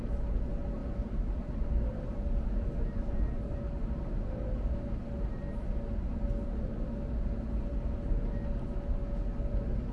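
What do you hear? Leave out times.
Airliner cabin of an Airbus A321neo with its engines idling on the ground.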